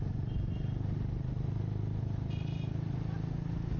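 Small motorcycle engine running steadily while riding in traffic. Two short high-pitched beeps cut in, about half a second in and again about two and a half seconds in.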